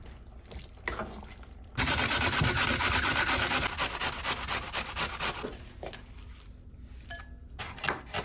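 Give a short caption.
Kitchen cooking sounds.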